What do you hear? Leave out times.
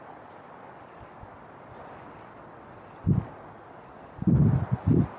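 Outdoor ambience.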